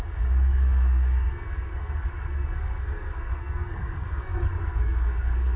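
Low rumble of wind buffeting the nest camera's outdoor microphone, swelling louder twice in gusts, over a faint steady hum.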